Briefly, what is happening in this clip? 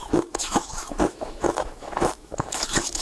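Close-up crunching and chewing of frozen blue sweet ice chunks.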